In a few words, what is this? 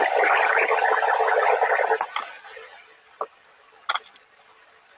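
electric fan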